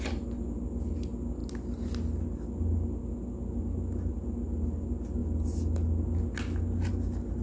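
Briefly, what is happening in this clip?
Trading cards being handled as a pack is opened and the stack slid out: faint scattered clicks and rustles of card stock over a low steady hum.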